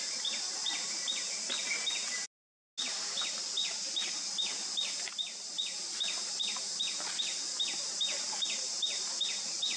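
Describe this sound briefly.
Outdoor forest ambience.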